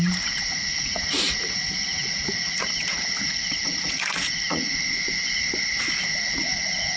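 Steady, high night-insect chorus holding two even pitches. A short low rising call sounds near the start, and two brief sharp knocks or splashes come about a second in and again about four seconds in, as the fishing line is worked at the boat's side.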